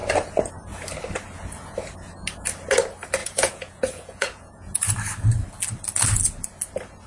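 Irregular sharp clicks and crinkles of thin plastic from a cut 2-liter soda bottle being handled and pressed together, with a few dull knocks about five seconds in.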